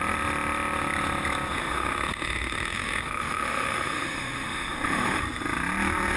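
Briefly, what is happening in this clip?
Polaris Outlaw 500 quad's single-cylinder four-stroke engine running under way, its revs rising and falling as the rider works the throttle.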